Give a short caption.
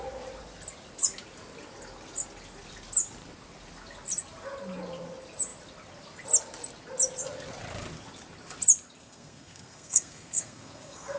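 Small birds at hummingbird feeders chirping: a string of short, sharp, very high chirps, sometimes in quick pairs, irregularly spaced.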